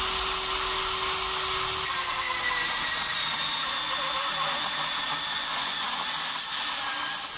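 Makita 18V cordless band saw starting up and running steadily as its blade cuts through a square steel tube.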